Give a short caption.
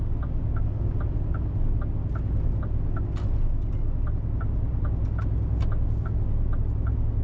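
Inside a heavy truck's cab at road speed on a wet highway: a steady low drone of the diesel engine and road.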